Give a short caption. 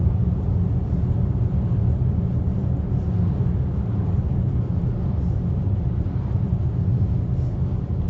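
Steady low rumble of a car in motion, heard inside the cabin: tyre and engine noise on a snow-covered road.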